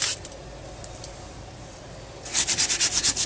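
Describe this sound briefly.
Rheem gas furnace running with a steady hum.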